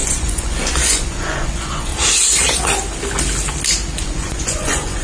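A person eating satay up close: quiet chewing with a soft wet slurp about two and a half seconds in and one sharp mouth click just before four seconds.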